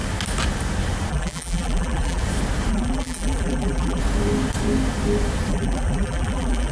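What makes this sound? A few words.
keyboard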